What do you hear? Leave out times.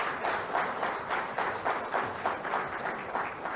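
Audience applauding.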